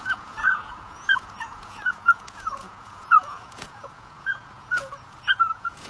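Puppy whimpering in a string of short, high-pitched cries, over a dozen in a row, as if hurt: the puppy is faking an injured leg.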